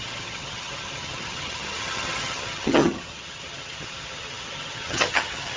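Honda Accord 3.5-litre V6 idling low and steady. About halfway through there is a short loud thump, and a couple of seconds later two quick sharp clicks.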